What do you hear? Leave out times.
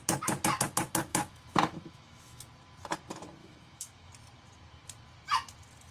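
Small hammer tapping a utility-knife blade to chip wood out of a block: a quick run of about a dozen sharp taps.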